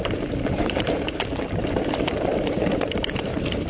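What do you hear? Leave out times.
Enduro mountain bike descending fast on a dirt trail: a steady low rumble of wind on the microphone and tyres on dirt, with a scatter of rattling clicks from the bike over bumps.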